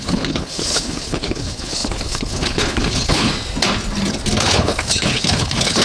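Scrap metal clinking and knocking as it is dug out and handled, with irregular knocks and rustling throughout.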